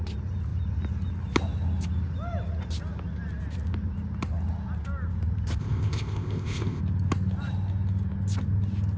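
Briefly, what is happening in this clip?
Tennis ball practice against a ball machine.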